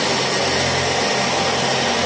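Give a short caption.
Stainless steel pipe making machine running.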